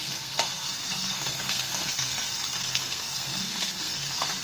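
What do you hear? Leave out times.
Cornflour-coated chicken pieces sizzling steadily in shallow oil in a pan, with a few clicks of a steel spoon against the pan as the pieces are turned.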